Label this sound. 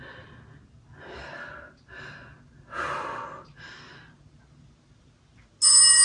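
breathing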